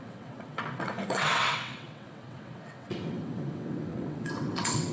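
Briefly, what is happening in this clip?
Steel and brass grinding-burr parts of an electric coffee grinder clinking against the metal housing as they are fitted by hand.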